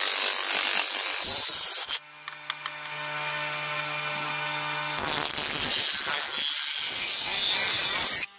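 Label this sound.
bench grinder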